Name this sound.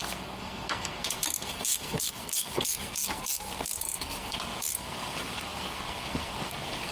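ratchet wrench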